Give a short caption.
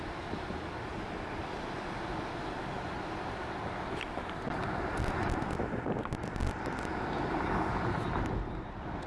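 Steady road and engine noise of a vehicle driving along a city street.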